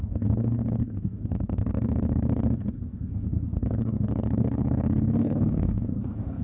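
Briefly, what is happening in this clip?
Triumph Scrambler 1200 XC's parallel-twin engine running at low city speeds, its pitch changing with throttle and gear changes.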